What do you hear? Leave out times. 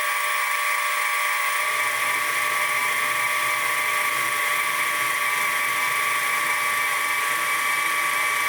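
Sieg SX2P mini mill's spindle motor running steadily with a high whine as it drives a 2.5 mm drill bit into the metal compound slide, drilling tapping holes for M3 threads.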